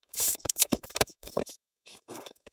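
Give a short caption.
Irregular clicks, taps and scrapes of marking tools being handled on a pine furniture panel: a steel square and a long steel rule laid down and slid across the wood, in short uneven bursts with brief pauses between.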